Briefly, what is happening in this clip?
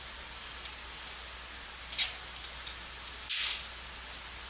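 Computer mouse clicking irregularly.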